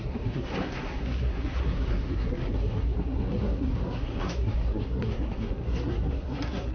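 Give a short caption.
Budd Rail Diesel Car (Via Rail Dayliner) running along the line, heard from inside the passenger car: a steady low rumble with wheels clicking over the rail joints.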